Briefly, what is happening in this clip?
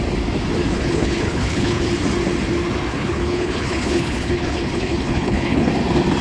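Norfolk Southern freight train's mixed cars (tank cars, covered hoppers and gondolas) rolling past close by at a steady pace, steel wheels running on the rails, with a steady low tone under the wheel noise.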